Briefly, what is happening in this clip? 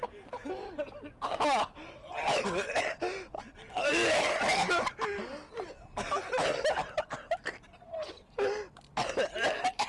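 A man retching, gagging and coughing in repeated loud heaves as he tries to make himself vomit.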